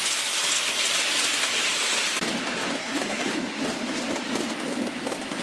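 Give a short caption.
Miniature steam railway train running, heard from aboard: steady running noise with a continuous fine clatter of small wheels on the track.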